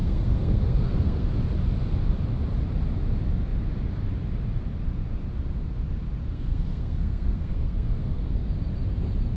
Jiuxianglan, Taimali Township 台東縣 - on the beach
on the beach, Sound of the waves
Taitung County, Taiwan, April 2018